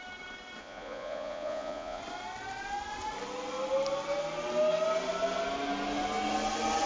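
Hankyu 8000 series electric train pulling away: its VVVF inverter and traction motors give a steady tone that, about half a second in, turns into several whining tones rising together in pitch and growing louder as the train accelerates.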